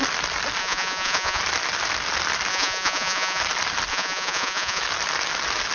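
Steady rain falling on a plastic tarp canopy overhead, a dense, even patter of drops.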